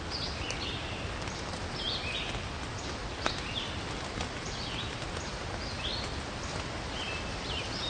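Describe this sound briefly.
Small birds chirping continuously, many short high chirps, over a steady background hiss.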